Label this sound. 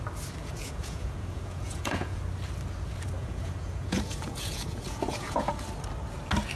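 wooden poles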